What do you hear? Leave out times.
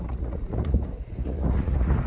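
Wind buffeting the microphone of a mountain bike descending a dirt singletrack, with the tyres running over dirt and gravel and the bike rattling over bumps in many short knocks.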